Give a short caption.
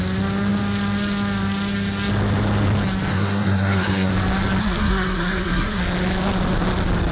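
Quadcopter's electric motors and propellers whirring right beside the onboard camera, with the drone down at ground level.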